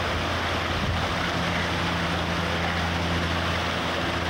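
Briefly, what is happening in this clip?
Steady rush of water spilling through a water mill's sluices.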